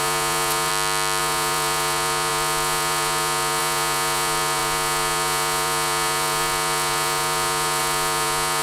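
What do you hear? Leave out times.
Steady electrical buzz from the audio feed, a dense stack of held tones.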